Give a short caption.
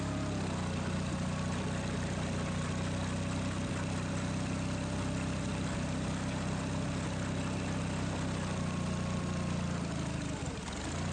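Ford flathead V8 engine in a tractor idling steadily.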